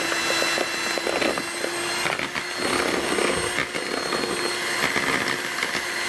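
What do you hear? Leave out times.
Electric hand mixer running, its wire beaters whipping eggs and sugar in a bowl to beat them pale and thick.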